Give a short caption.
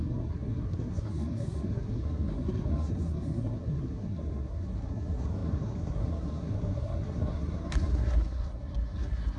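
Steady engine and airflow rumble in the cabin of a jet airliner landing.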